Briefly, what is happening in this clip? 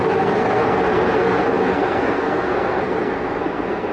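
Freight train of tank wagons hauled by a Romanian Class 40 electric locomotive rolling past: steady rumble and rail noise.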